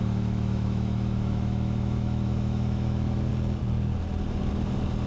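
2006 Ducati Monster 620's air-cooled L-twin engine running steadily at cruising speed, with a brief dip in the engine note about three and a half seconds in.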